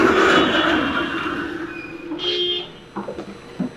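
A sliding door rolling along its track, starting with a sudden loud bump and then a long rolling rumble with a steady squeal that fades over about three seconds. A shorter squeak follows about two and a half seconds in.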